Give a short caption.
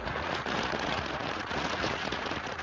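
Strong sandstorm wind buffeting the microphone.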